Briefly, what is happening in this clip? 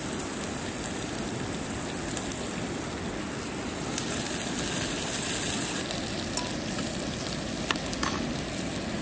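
Oil sizzling and frying in an open pressure cooker on a camping gas stove, the first step of cooking dal.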